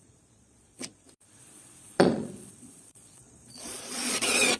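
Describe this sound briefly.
Scattered knocks and clicks of a wooden block being handled and clamped in a lathe's four-jaw chuck with a chuck key.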